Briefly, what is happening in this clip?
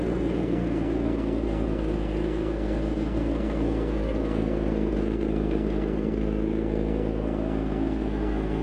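Kawasaki ZX-10R inline-four idling steadily through a full titanium Racefit slip-on exhaust with the catalytic converter removed.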